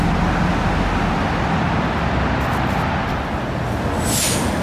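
Steady city background noise: a continuous rumble of distant road traffic. A brief high-pitched sound cuts in a little over four seconds in.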